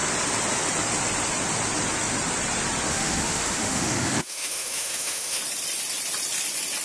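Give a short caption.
Heavy rain pouring down steadily, a dense, even hiss of a downpour.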